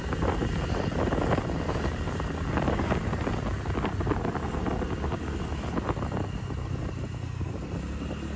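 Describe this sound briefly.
Motorcycle engine running steadily while riding along, a constant low rumble with wind rushing over the microphone.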